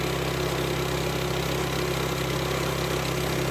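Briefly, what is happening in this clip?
Woodland Mills HM122 band sawmill at work: its gas engine running steadily under load while the band blade cuts through black walnut.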